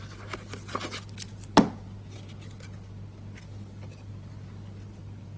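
Card paper and a liquid glue bottle handled on a craft table: light scratchy rustling, then a single sharp knock about one and a half seconds in. After that only a faint low hum.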